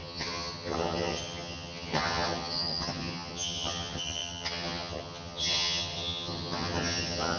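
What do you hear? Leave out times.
Badminton rally.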